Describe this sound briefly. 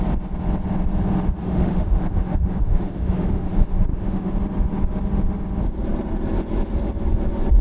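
Heavy tow tractor engine running steadily as it pulls the external tank transporter slowly past, under a low rumble.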